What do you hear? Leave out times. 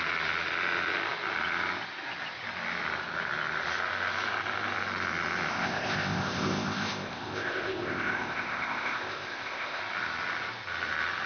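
HO scale model freight train running on its track: a steady whirr and rattle from the Bachmann diesel's motor and the rolling cars, with light clicks.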